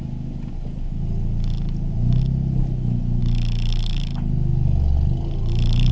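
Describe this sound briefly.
Turbocharged Ford Fiesta ST engine heard from inside the cabin while driving, its note rising and falling as it pulls through the revs and eases off. Several short hisses come between the pulls.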